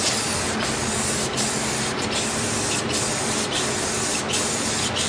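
Clear-coat finish being sprayed onto a wooden panel: a steady hiss in passes, breaking off briefly between strokes about every second.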